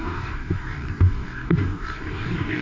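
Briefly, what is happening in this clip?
Helmet-mounted action camera jostled as a rider moves around a fallen dirt bike.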